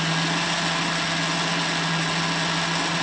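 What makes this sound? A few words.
blender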